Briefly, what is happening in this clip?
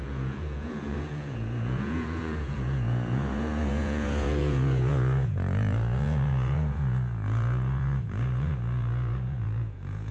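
Enduro motorcycle engine running and revving up and down, with rattling and clattering in the first part.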